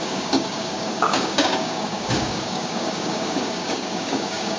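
A spatula scraping and knocking against a frying pan as dal mash is stirred over a high gas flame, with a steady hiss of frying underneath. There are a handful of sharp knocks at irregular intervals.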